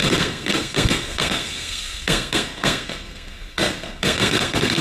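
Fireworks going off overhead: a string of sharp, irregular bangs and crackling pops, thickening into a quick cluster of pops about four to five seconds in.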